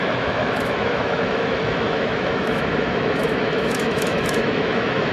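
Boeing 777F's twin GE90-110B1L turbofan engines running, a steady jet drone with an even hum through it.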